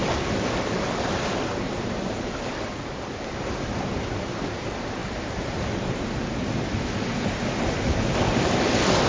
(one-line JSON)
{"title": "Puerto De Sardina, Gran Canaria, waves on stones", "date": "2017-01-26 13:20:00", "latitude": "28.15", "longitude": "-15.70", "altitude": "9", "timezone": "GMT+1"}